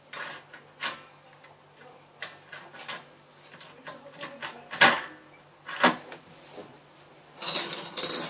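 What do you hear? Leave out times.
Clicks and knocks of the water heater's heating-element flange plate being pushed up and worked over its mounting studs by hand.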